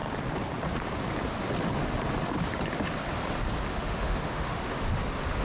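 A gear-loaded pull wagon rolling over a rough dirt trail, its wheels giving a steady rumbling rattle with a few light knocks, under wind noise on the microphone.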